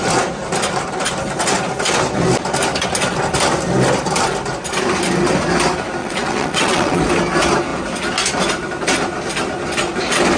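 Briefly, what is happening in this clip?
Flywheel-driven mechanical forging press running with a continuous rapid clatter of metal knocks as red-hot nut blanks are pressed.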